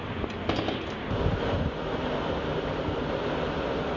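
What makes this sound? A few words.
naval gun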